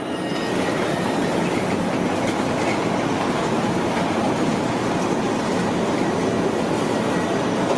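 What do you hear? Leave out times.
A passenger train running into the station: a loud, steady rush of wheels on rail with wheel squeal.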